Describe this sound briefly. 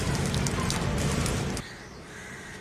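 Crows cawing several times.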